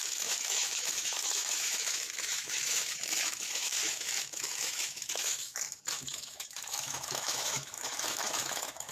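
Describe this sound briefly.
Thin plastic packaging crinkling and rustling as a strip of small bagged diamond-painting drills is handled and slid across a plastic-covered canvas.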